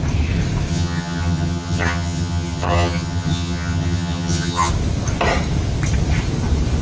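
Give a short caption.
Metal spoon scooping fried rice off a wooden board.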